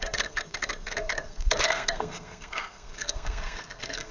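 A small metal hand tool scraping and picking caked crud off the steel stump jumper of a Bush Hog 305 rotary cutter: a quick, irregular run of scratches and clicks, busiest about one and a half seconds in.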